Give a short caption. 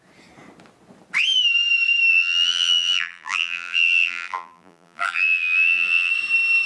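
A girl screaming.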